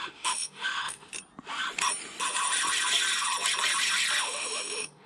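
Spinning reel's drag buzzing as a hooked fish pulls line off the spool. It comes in a few short spurts, then a steady run of about three seconds starting about two seconds in.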